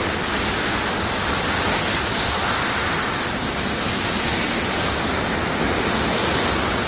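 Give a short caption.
Boeing C-17 Globemaster III's four turbofan jet engines running with a loud, steady roar as the transport rolls out on the runway after landing.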